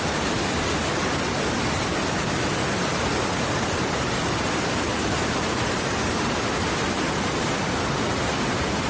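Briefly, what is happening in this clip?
Waterfall in full spate, heavy white water rushing over rocks in a loud, even, unbroken rush.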